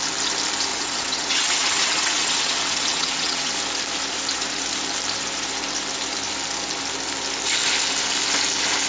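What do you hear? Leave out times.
Marinated chicken pieces sizzling in hot oil in a frying pan.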